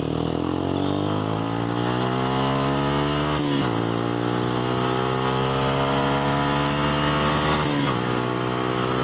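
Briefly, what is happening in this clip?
Suzuki Gixxer SF 155's single-cylinder air-cooled engine, breathing through an aftermarket Akrapovic silencer on a bend pipe that replaces the catalytic converter, accelerating hard up through the gears.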